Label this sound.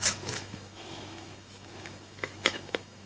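scissors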